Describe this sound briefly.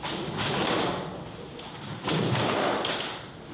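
Karate kata moves.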